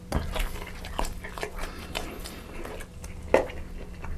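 Close-miked chewing of a bite of Domino's pepperoni pizza: irregular soft wet smacks and mouth clicks, with one louder smack about three and a half seconds in.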